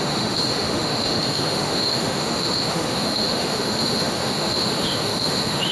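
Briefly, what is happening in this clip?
Rainforest insect chorus: a steady, fast-pulsing high buzz that never lets up, over an even background hiss.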